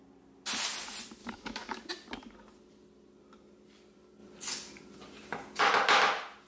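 Kitchen handling sounds: a sudden rustle with a run of light clicks and knocks about a second in, then around six seconds in a louder short scrape as a chef's knife is taken up from the plastic cutting board beside the batter bowl. A faint steady hum lies underneath.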